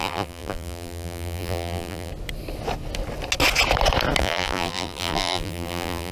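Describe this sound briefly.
Multi-pump .177 pellet rifle being pumped and handled: scraping and clacking from the forend pump lever swinging open and shut, in several bursts.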